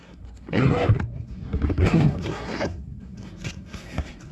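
Zipper on a small fabric carry case being zipped closed around the device inside: two long rasping pulls, about a second apart, then a few short rasps near the end.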